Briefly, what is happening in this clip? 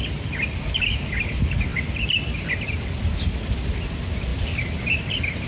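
Steady rain falling on puddled pavement and grass, a soft even hiss, with small birds chirping in short scattered calls throughout and a low rumble underneath.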